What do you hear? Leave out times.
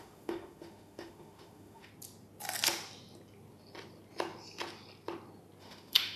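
A person biting and chewing crisp raw cucumber.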